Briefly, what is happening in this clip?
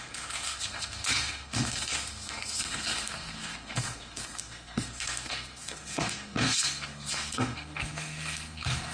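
Plastic packaging crinkling and rustling as fingerboard parts are unwrapped by hand.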